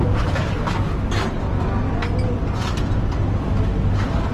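Busy hawker-centre ambience: a murmur of voices over a steady low hum, with scattered clinks and clacks of dishes and cutlery, and one sharp clack near the end.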